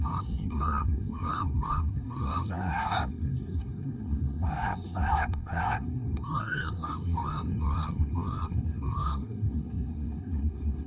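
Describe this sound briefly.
Infant macaque crying.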